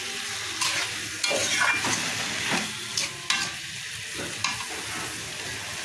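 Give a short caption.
Cubed potatoes and eggplant frying in spiced oil in a metal karahi, sizzling.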